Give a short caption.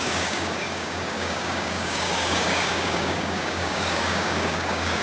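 Choppy river water sloshing and the rushing wash of a harbour ferry's bow wave as it passes close by, with wind buffeting the microphone; a steady, even noise with no distinct events.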